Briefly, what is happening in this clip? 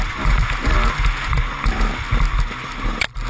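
KTM enduro motorcycle engine running and revving in surges as the bike rides through a flooded, muddy track, with water splashing and gurgling under the wheels.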